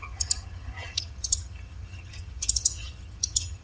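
Computer mouse buttons clicking about ten times at an irregular pace, some clicks in quick pairs, over a steady low electrical hum.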